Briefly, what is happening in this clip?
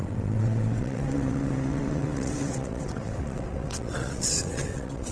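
Cabin sound of a 2015 Toyota 4Runner's 4.0-litre V6 on the move: steady engine and road noise.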